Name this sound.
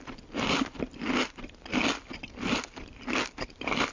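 sound effects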